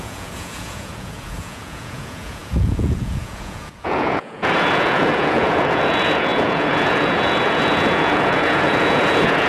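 Typhoon wind and driving rain: gusty wind over the microphone with a low thump a little under three seconds in, then, from about four seconds, a loud, steady roar of storm wind and rain with a faint high whine in it.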